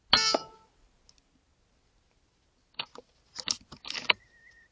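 RTI Prophet P3 PCP air rifle firing once, a sharp crack with a brief metallic ring. About three seconds later comes a quick run of mechanical clicks and clacks as the rifle's action is worked to reload.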